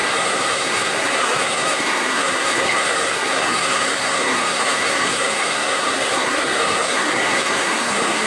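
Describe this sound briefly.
Steady roar of jet aircraft engine and airflow noise.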